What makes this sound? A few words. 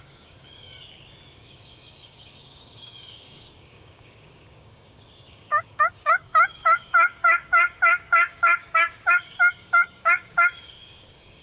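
turkey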